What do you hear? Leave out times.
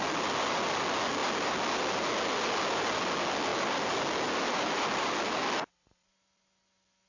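Freefall wind rushing past the microphone: a loud, steady rush with no breaks.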